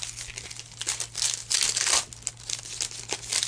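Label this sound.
foil wrapper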